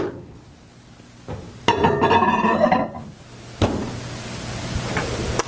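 A microwave oven being loaded and started: a click as it opens, a louder burst of handling about two seconds in, then the microwave running with a steady low hum and a hiss that slowly grows.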